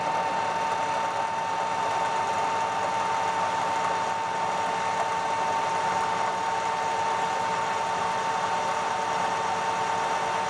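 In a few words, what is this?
machine tool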